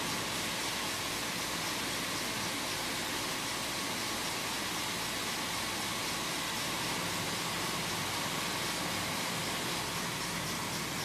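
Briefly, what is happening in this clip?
Steady hiss with a low hum underneath, from the workshop's circular sock-knitting machines and their suction air lines.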